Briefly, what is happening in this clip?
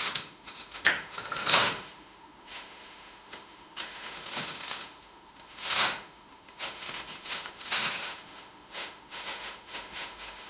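Toilet paper rustling and crinkling in irregular bursts as a cat paws at the heap and pulls on the roll.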